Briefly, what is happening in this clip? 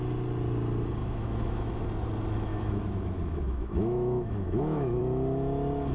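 Honda CBR650R inline-four motorcycle engine, fitted with a MIVV MK3 full exhaust system, being ridden.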